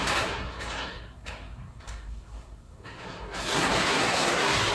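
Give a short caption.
Heavy plastic garbage-bag sheeting on a homemade tent rustling and crinkling as it is lifted and shifted.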